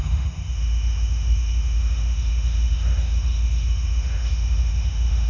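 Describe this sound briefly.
Crickets chirping steadily over a low, steady rumble from a CSX ES44AH locomotive's GE GEVO V12 diesel engine running light.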